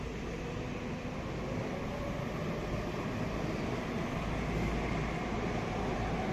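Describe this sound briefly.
Madrid Metro Line 6 train pulling out of the station: the traction motors give a whine that rises slowly in pitch as the train accelerates, over rumble and wheel-on-rail noise. The sound fades as the train goes into the tunnel.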